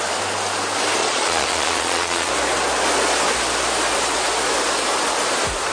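Stream water rushing and splashing over rocks, a loud steady rush.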